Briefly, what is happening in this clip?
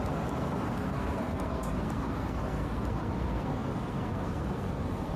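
Steady city street ambience: a low traffic rumble with faint, indistinct voices of passers-by.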